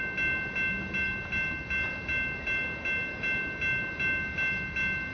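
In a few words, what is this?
crossing bell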